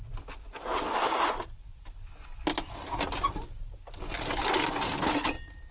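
A power tool zipping bolts out in three short rattling bursts, with sharp metal clicks.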